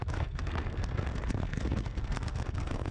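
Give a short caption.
Onboard sound of a Traxxas electric RC truck rolling over rough, cracked asphalt: a loud low rumble with dense irregular crackling and rattling from tyres and chassis, and wind buffeting the camera microphone.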